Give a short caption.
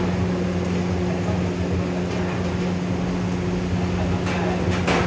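Steady mechanical hum with a low droning tone over a faint hiss, from equipment at a griddle food stall.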